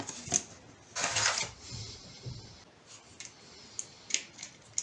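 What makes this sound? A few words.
paper packaging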